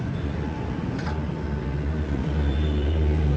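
Steady low rumble of motor traffic, with a deep engine drone growing stronger about halfway through as a vehicle passes close by. A single sharp click about a second in.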